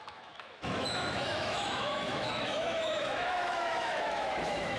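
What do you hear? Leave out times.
Basketball game sound in a gym: the ball bouncing on the court among indistinct shouting voices of players and spectators, echoing in the hall. The level jumps abruptly where game clips are cut together.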